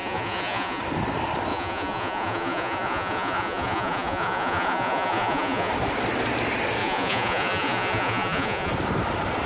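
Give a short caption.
City street traffic noise.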